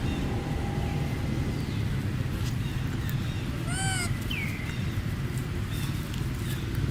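A single short, arched squeak from a baby long-tailed macaque about three and a half seconds in, over a steady low background rumble, with a few faint short falling chirps.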